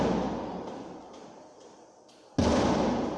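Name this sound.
bang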